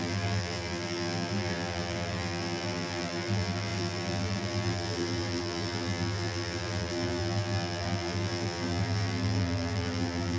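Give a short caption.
Backpack motorized mist-blower sprayer running steadily as it blows disinfectant mist, a constant engine drone that shifts slightly in pitch now and then.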